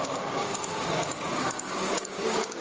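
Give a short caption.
Battery-powered Plarail toy trains running on plastic track: a steady small-motor whine with wheels clicking over the track joints.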